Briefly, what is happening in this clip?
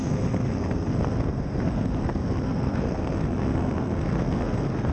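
Wind buffeting the microphone on an E-flite Valiant 1.3m RC plane.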